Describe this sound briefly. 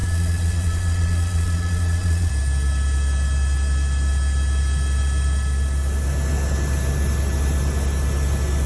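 Cabin noise of an AS350 B3e helicopter in flight: a deep, steady rotor drone with steady high whines from its Arriel turboshaft engine and gearbox.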